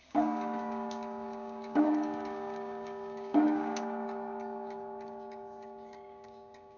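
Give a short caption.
Mantel clock movement ticking faintly.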